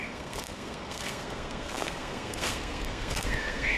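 Footsteps in dry fallen leaves, one crunch about every two-thirds of a second. A bird gives a short chirp at the start and again near the end.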